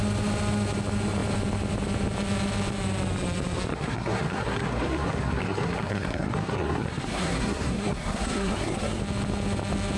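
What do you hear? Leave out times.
DJI Phantom quadcopter's motors and propellers buzzing steadily, heard from the camera on board.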